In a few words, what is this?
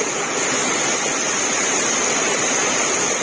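stream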